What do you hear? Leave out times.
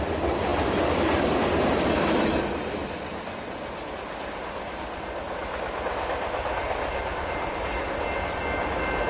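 Freight train of covered hopper cars rolling past at speed, the wheels clacking over the rail joints.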